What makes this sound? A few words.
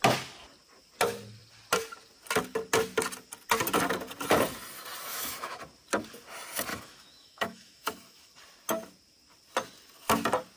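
chopping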